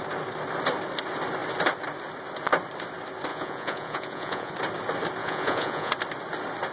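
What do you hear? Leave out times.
Hailstones and heavy rain pelting a car's roof and windshield, heard from inside the cabin: a dense, irregular clatter of sharp hits over a steady hiss of rain.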